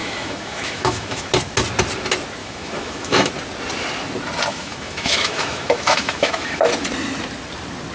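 A wooden spoon scraping and knocking against a mixing bowl as thick brownie batter is scooped out into a glass baking dish: a scatter of soft clicks and scrapes.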